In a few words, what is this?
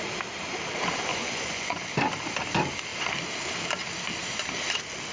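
chopping and frying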